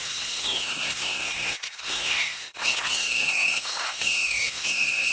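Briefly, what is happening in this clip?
Homelite XL chainsaw cutting up a felled tree, heard as sped-up time-lapse audio: the engine's revving turns into a string of high, wavering squeals that rise and fall rapidly.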